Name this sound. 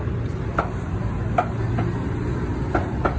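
knocks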